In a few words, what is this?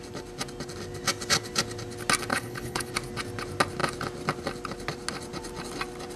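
screwdriver scraping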